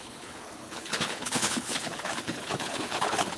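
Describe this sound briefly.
Chihuahua puppies and a Maltese dog moving about on a blanket.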